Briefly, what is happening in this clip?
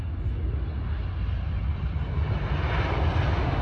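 Jet airliners landing.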